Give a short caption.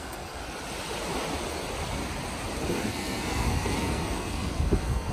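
Small waves washing onto a sandy beach.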